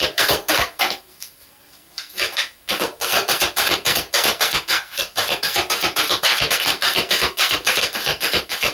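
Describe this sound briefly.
A deck of oracle cards shuffled by hand, overhand from hand to hand.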